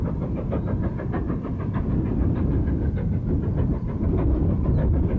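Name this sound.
steam locomotive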